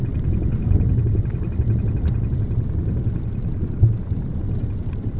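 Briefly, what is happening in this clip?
Steady low rumble aboard a small inflatable boat at sea, with a faint steady high whine over it and a couple of faint clicks.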